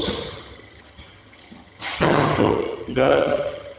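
A roundhouse kick landing on a hand-held kick shield: one sharp smack about two seconds in, the loudest sound here. A brief burst of a man's voice follows about a second later.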